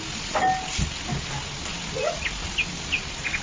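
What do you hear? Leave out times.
Chicken pieces and carrot strips frying in a pan: a steady sizzle, with a spatula stirring and scraping.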